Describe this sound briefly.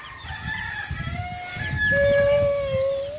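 A boy crying and wailing in long, drawn-out, rising-and-falling cries, interrupted by sobs.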